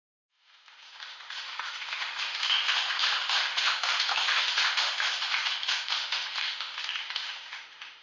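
Applause from many people clapping, swelling in about a second in and dying away after about eight seconds.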